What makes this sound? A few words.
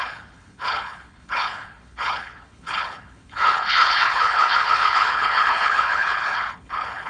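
model locomotive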